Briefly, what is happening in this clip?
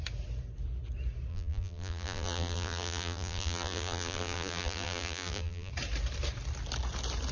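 Brown kraft packing paper and plastic wrap crinkling and rustling as items are lifted out of a shipping box.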